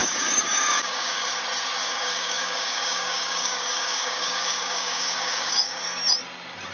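Lathe cutting tool machining the inner surface of a truck brake drum: a steady scraping metal cut with a high ringing whine. The cutting stops about six and a half seconds in, leaving a lower steady hum.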